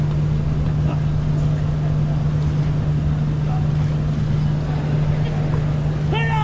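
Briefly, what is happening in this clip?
Open-air broadcast ambience with a steady low hum and no clear nearby events.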